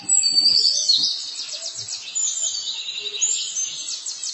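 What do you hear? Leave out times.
Small birds chirping and trilling in repeated spells.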